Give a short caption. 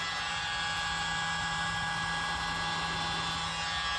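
Handheld electric mini blower running steadily: a small motor's whine with several steady tones over the rush of air.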